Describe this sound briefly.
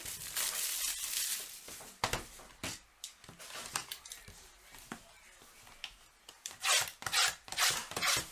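A sealed cardboard trading-card hobby box being unwrapped and opened by hand: plastic wrap tearing and crinkling, cardboard rubbing and sliding, with scattered sharp taps and knocks as the lid and mini-boxes are handled.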